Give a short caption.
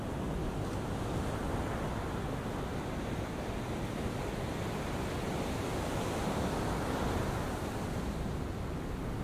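Ocean surf breaking and washing up a sandy beach.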